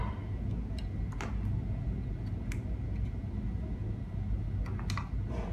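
Scattered light clicks and taps of alligator-clip leads and wires being handled and clipped toward a speaker's terminals, over a steady low hum.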